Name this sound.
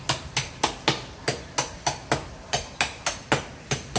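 hammer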